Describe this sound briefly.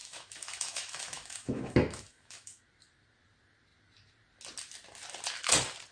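Crinkling and rustling in three stretches.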